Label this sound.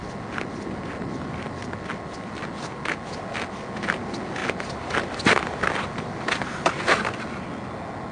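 footsteps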